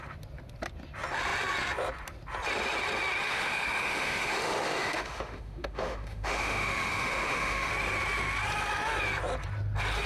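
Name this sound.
RC truck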